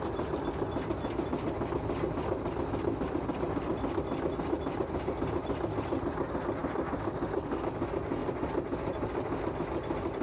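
Steam traction engine running under way, its exhaust beat and gearing making a steady, rapid, even rhythm.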